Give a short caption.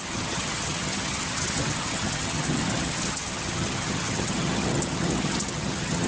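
Steady rain falling during a thunderstorm, with thunder rumbling in several rolls.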